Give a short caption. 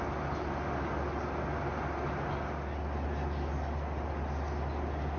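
Steady cabin roar of a Boeing 737 in flight, heard from a window seat: jet engine and airflow noise with a strong deep hum.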